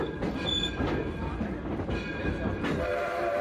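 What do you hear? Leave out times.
Train rolling behind the Edison steam locomotive.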